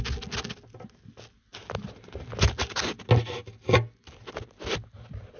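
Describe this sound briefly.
A phone scraping and knocking against the inside of a Harmony Stella H6131 acoustic guitar's hollow body as it is moved around through the sound hole: irregular rubs, scrapes and taps.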